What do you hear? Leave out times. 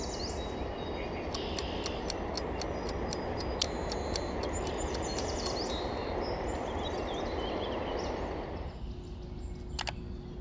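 Birds chirping over a steady background rumble.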